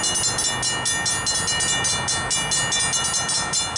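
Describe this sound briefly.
Railroad crossing bells ringing steadily and fast, with the gates down.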